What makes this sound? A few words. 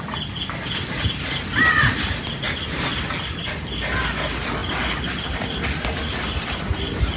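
puppy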